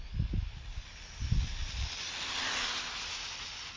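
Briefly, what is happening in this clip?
Traxxas Bandit VXL electric RC buggy at full speed.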